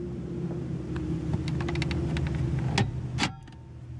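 Plastic lid of a car's upper dashboard glove box (the 2012 VW Beetle's 'Beetle box') being shut: two sharp clicks about half a second apart, about three seconds in, as it closes and latches. A steady low hum runs underneath until then.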